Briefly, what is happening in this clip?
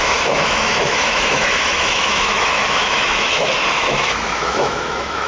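An 1861 R. Stephenson & Co. steam locomotive working slowly: a loud hiss of escaping steam that eases off.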